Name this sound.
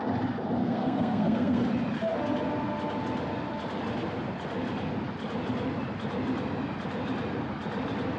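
train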